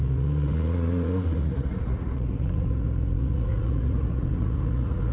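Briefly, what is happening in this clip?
Kawasaki Z900RS 948 cc inline-four engine running while riding, heard from the rider's position.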